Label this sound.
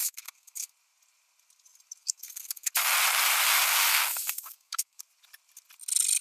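jigsaw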